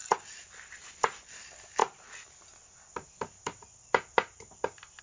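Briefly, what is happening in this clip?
Cleaver chopping sugar cane on a round wooden chopping block.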